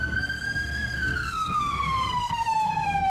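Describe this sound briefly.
Police car siren wailing: a slow fall in pitch.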